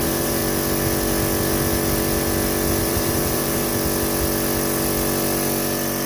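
100-litre, 14 CFM electric piston air compressor running steadily, working hard and unable to keep up with the air demand of a sandblast cabinet.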